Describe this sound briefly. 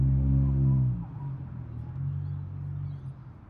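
Outdoor background.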